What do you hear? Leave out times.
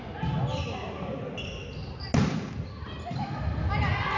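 Volleyball rally in a gymnasium hall: several sharp slaps of hands and arms on the ball.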